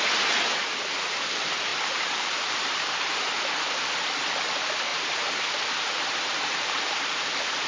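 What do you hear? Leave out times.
Rushing water of a rocky forest stream and small waterfall: a steady hiss.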